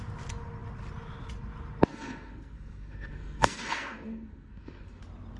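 Two shotgun shots about a second and a half apart, each a sharp crack followed by a short fading echo.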